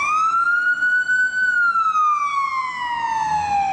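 Ambulance siren on a wail. Its pitch rises over about a second and a half, then falls slowly for about two and a half seconds, and begins to climb again at the very end.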